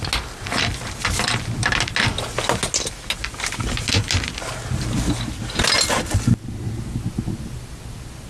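Metal clinks and rattles of hand tools and a brass flare fitting being worked on copper gas tubing: a string of sharp clicks that stops abruptly about six seconds in. A low steady hum sits underneath.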